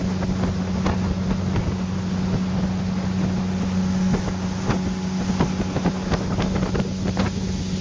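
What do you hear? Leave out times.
Outboard motor of a river canoe running steadily at cruising speed, with wind buffeting the microphone.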